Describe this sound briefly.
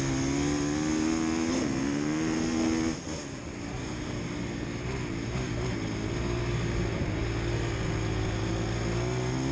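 Husqvarna FX 450's single-cylinder four-stroke engine at race pace, heard from a camera mounted on the bike: the engine note climbs in pitch again and again as it pulls through the gears.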